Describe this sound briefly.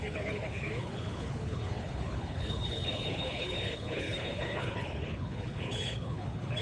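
A large street crowd talking and shouting all at once over the low running of car and motorcycle engines moving at walking pace through it.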